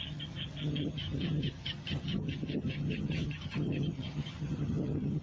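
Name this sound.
animal call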